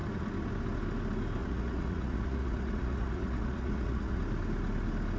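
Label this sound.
vehicle engine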